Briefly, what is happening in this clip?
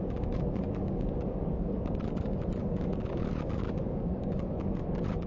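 Bus cruising at motorway speed, heard from inside the cabin: a steady low engine drone and tyre-on-road rumble, with many small clicks and rattles throughout.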